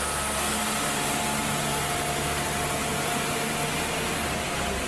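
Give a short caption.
Class 172 Turbostar diesel multiple unit pulling away.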